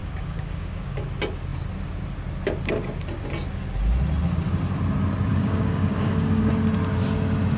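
Portable gas stove being lit: a few sharp clicks as the knob is turned, then about four seconds in the burner catches and keeps running with a steady low rush of flame.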